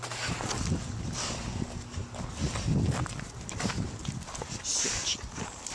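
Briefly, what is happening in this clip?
Close scuffing and rustling on gravel while a black dog is petted.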